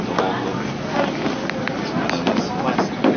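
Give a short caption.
Indistinct voices of people talking nearby, with scattered sharp clicks and taps.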